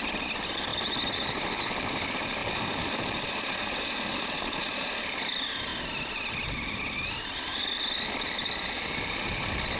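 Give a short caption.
Revell Lion 4x4 RC car's electric drive motor and gears whining as it drives, heard from on board the car. It starts quiet with a few knocks.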